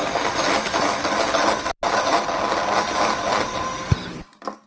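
Electric hand mixer whirring steadily as its beaters whisk a thin batter of eggs, sugar, oil and milk in a stainless steel bowl. It cuts out for an instant about two seconds in and stops near the end.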